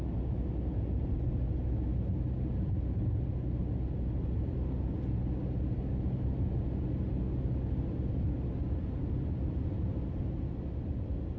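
A car driving at speed on a motorway: a steady low rumble of engine and road noise that begins to fade out near the end.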